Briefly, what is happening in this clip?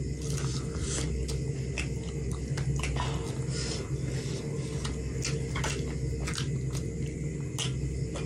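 Close-miked chewing and biting of chicken biryani, with scattered soft mouth clicks and crunches, over a steady low hum.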